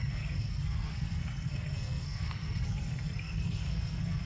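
Outdoor forest ambience: a steady low rumble with faint, short high chirps scattered through it.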